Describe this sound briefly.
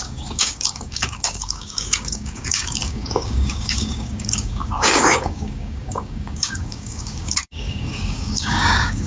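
A person chewing and eating goat head pepper soup with fufu: many small wet mouth clicks and smacks.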